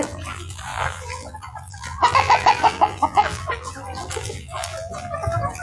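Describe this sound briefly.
A flock of free-range hens clucking.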